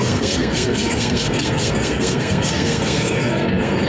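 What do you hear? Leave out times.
Hands rubbing and massaging a baby's legs: faint, continuous rubbing of skin and cloth, made up of many small scuffs.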